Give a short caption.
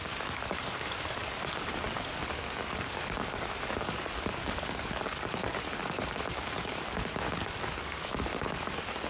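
Steady rain falling, with many close, separate drop hits landing irregularly over a constant hiss.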